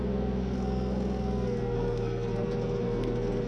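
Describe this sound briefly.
Takeuchi mini excavator's diesel engine running steadily while the boom and bucket are worked, its pitch dipping and recovering several times as the load changes.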